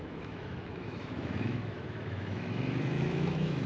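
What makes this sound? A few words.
engine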